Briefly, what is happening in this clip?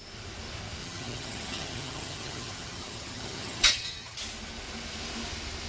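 5 cwt Massey power hammer and gas forge running with a steady low drone.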